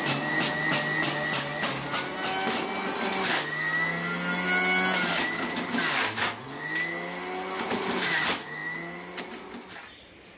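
Electric juicer motor running as apple slices and peeled kinnow oranges are fed through it, its pitch sagging and recovering a couple of times under the load of the fruit, with scattered clicks. It winds down and stops near the end.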